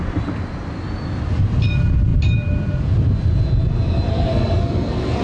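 Tenerife tram running: a steady low rumble, two short signal tones about one and a half seconds in, then a thin electric whine that rises slightly as the tram moves.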